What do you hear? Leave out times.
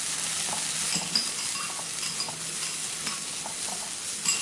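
Garlic, scallion and chili sizzling in hot oil in a nonstick pan, stirred with a silicone spatula, with small ticks from the stirring.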